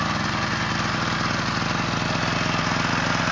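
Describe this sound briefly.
Horizontal single-cylinder Yanmar diesel engine of a hand tractor running steadily while it drives the rotary tiller through paddy mud.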